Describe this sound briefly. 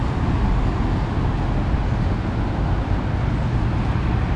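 Steady road traffic noise from vehicles on a city street.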